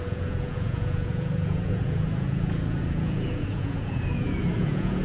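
Steady low rumble of a covered market hall's ambience, with a faint steady hum and a brief faint falling whistle about four seconds in.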